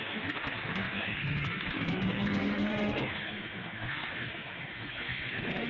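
Monster truck engine running hard under throttle, easing off about three seconds in, then revving up again near the end.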